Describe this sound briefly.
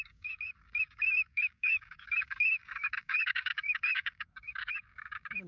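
A dense, continuous chorus of duck calls, many quick repeated calls overlapping.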